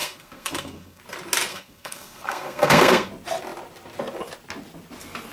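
Clatter and knocks of an old plastic office phone being fetched and handled, with one louder thump about halfway through.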